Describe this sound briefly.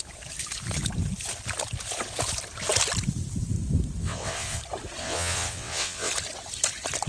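Water sloshing and splashing in a flooded, waterlogged grass field, in an irregular run of short wet splashes.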